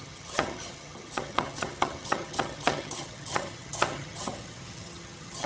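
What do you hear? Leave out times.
Cleaver slicing an onion on a plastic cutting board.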